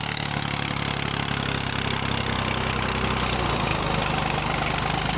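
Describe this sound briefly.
Massey Ferguson 240 tractor's three-cylinder diesel engine working under load while its front blade pushes sand.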